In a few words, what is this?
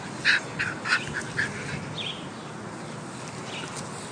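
dogs playing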